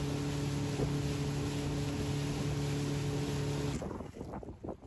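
A motorboat's engine runs at a steady pitch under way, with wind and water rushing past. About four seconds in it cuts off abruptly, leaving wind on the microphone and irregular water splashing against the boat.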